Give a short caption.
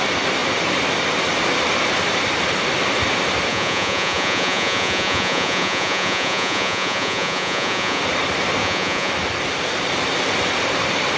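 Heavy rain falling steadily on a concrete patio and potted plants, a constant even rush of rainfall.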